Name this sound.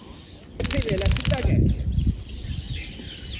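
voices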